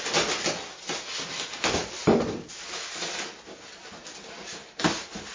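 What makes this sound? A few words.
plastic wrap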